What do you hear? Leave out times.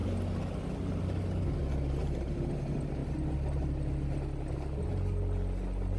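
Motorbike engine running during a ride, a steady low drone whose pitch steps up and down a few times as the speed changes, under a heavy low rumble.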